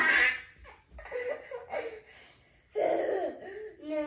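A toddler laughing in three high-pitched bouts, the loudest right at the start.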